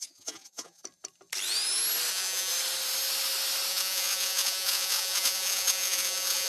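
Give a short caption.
A few handling knocks.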